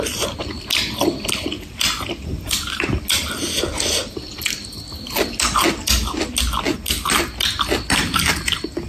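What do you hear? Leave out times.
A person chewing mouthfuls of Korean spicy noodles close to the microphone, with many sharp wet clicks and smacks.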